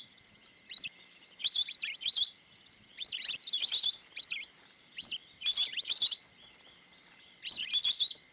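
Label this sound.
whistling duck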